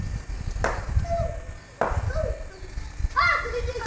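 Children shouting and calling out while playing street cricket, with wind rumbling on the microphone and two sharp knocks, about one and two seconds in.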